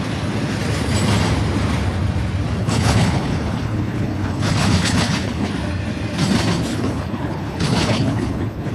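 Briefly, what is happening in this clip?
Double-stack intermodal well cars of a freight train rolling past.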